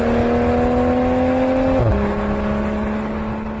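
Toyota GR Supra's 3.0-litre turbocharged straight-six engine and exhaust pulling under acceleration. Its pitch rises slowly, then drops sharply about two seconds in at an upshift before holding steady.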